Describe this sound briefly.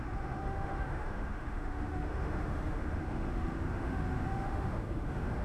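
Sport motorcycle engine pulling steadily while riding at speed.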